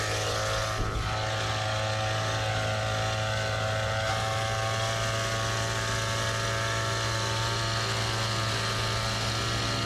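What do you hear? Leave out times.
Backpack engine-powered mist-blower sprayer with a small two-stroke engine, running steadily at high revs while spraying.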